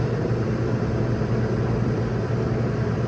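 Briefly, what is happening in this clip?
Refrigeration compressor of a reach-in cooler running with a steady hum, its suction pressure falling fast. The technician takes this for a blocked system, a clogged capillary tube.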